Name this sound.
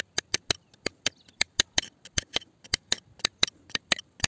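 pick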